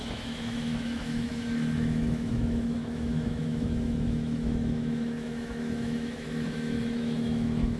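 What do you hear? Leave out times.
Yamaha 250 outboard motor running at cruising speed with the boat planing at about 40 mph: a steady engine drone under a rush of wind and water.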